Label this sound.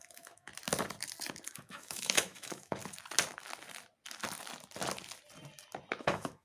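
plastic wrap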